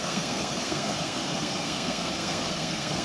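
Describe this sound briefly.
Water rushing steadily over a small rocky waterfall, heard close as an even rush of white water.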